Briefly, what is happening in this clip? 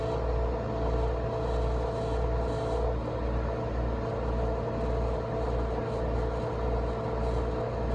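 Heavy tow truck's diesel engine running steadily.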